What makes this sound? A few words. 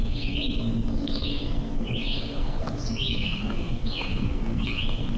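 bird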